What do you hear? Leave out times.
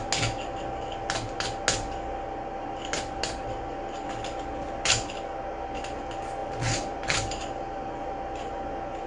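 Hand file scraping back and forth on a 3D-printed plastic bearing ring, cleaning the part up after printing.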